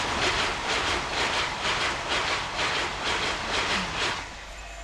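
LNER Azuma high-speed electric train passing at speed. The rush of wheels and air carries a fast, even beat of about four pulses a second from the passing wheelsets, and it dies away near the end.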